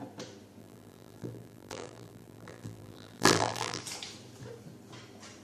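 Handling noise from the parts of a Deltec MCE300 acrylic protein skimmer being fitted together: short knocks and scrapes, with one louder clatter about three seconds in.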